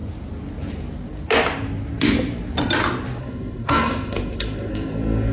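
Sharp knocks and taps against a large aluminium cooking pot, four louder strikes among smaller ones, over the low rumble of water boiling on a gas burner.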